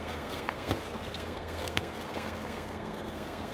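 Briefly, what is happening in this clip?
Lime bast cord rasping and rustling as hand-made strands are twisted and braided together by hand.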